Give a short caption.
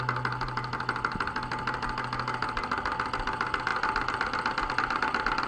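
Small model Stirling engine running steadily with a rapid, even mechanical ticking, starting up the moment its flywheel is flicked by hand.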